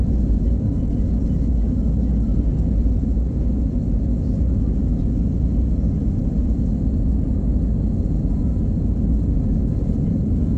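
Jet airliner cabin noise on the takeoff roll: a steady low roar from the engines and rumble from the wheels on the runway.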